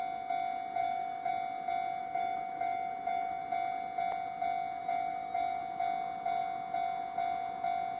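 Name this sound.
crossing bell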